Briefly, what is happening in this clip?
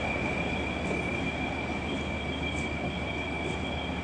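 Diesel shunting locomotive, the MÁV M44 'Bobó' type, running as it rolls slowly away along the yard tracks.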